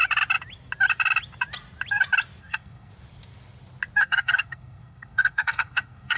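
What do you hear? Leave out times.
Wild turkeys gobbling and calling.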